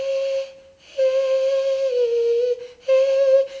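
A woman's light, head-resonant vocal demonstration: three held high notes on nearly the same pitch, the middle one dipping a step lower partway through. The notes are sung with little breathiness and firm vocal-fold closure.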